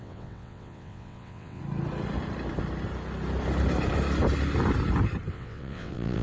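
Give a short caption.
Hero Splendor motorcycle's single-cylinder four-stroke engine running at a steady cruise, heard from the rider's seat with wind rushing over the microphone.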